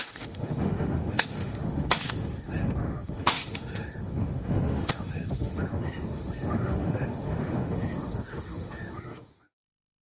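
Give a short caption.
A flock of snow geese calling continuously.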